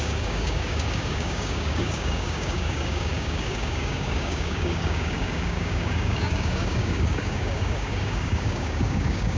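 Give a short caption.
Road traffic running in a queue of cars on a busy city street.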